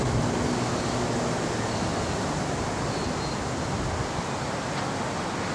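Wind rushing steadily through the leaves and branches of trees.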